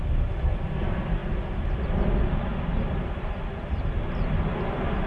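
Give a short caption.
Boeing 767 jet engines at go-around power as the airliner climbs away overhead after an aborted landing, a continuous rumble. Gusty wind buffets the microphone, so the level swells and dips.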